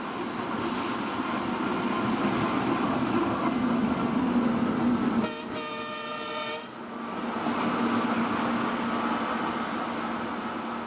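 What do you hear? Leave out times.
ChME3 shunting diesel locomotive running past, its six-cylinder diesel engine growing louder as it approaches.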